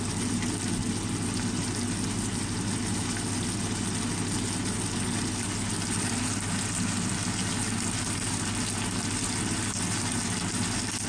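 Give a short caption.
Dried fish with tomatoes and onions sizzling in oil in a pan, a steady crackling hiss.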